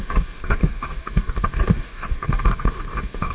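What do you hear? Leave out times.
Mountain bike rattling and knocking over a rough, rutted sandy dirt track, with many irregular clicks and low thumps as the wheels hit the bumps.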